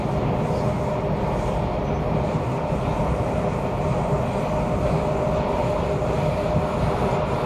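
Kawasaki Nippon Sharyo C751B MRT train heard from inside a motor car while cruising at a steady speed. The traction motors give off a steady roar with several held tones that neither rise nor fall, over the rumble of wheels on track.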